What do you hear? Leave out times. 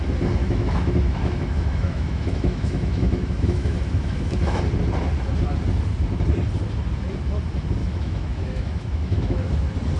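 Interior running noise of a Hankyu Kobe Line electric train car under way: a steady low rumble of wheels on rail, with scattered knocks from rail joints.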